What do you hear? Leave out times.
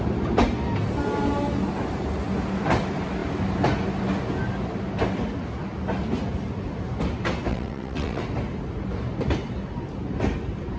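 Shatabdi Express passenger coaches rolling out of the station at low speed.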